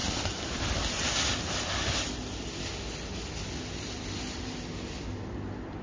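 Thin clear plastic bag crinkling and rustling as a folded blanket is pulled out of it. The sound is busiest in the first two seconds or so and then fades away.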